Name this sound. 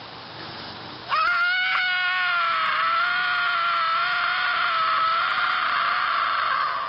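scream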